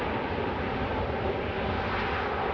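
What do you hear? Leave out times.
A Boeing 747-8's four GEnx turbofans at takeoff thrust as the jet accelerates down the runway. The sound is loud, steady engine noise with a whine held above it and a fluttering rumble.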